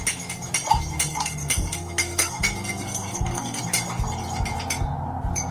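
A metal teaspoon stirring in a mug, clinking against its sides several times a second. The clinks thin out near the end.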